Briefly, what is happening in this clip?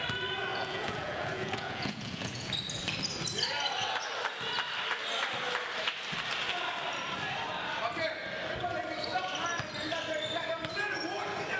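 Basketball game in a large indoor gym: a ball dribbled and bouncing on the hardwood court, mixed with players' and onlookers' indistinct voices calling out.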